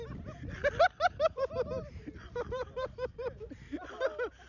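People laughing in runs of short, quick 'ha' syllables.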